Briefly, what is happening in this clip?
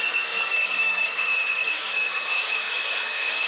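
Skil belt sander running under load, its coarse 40–50 grit belt sanding across the grain of a pine board with a steady high whine.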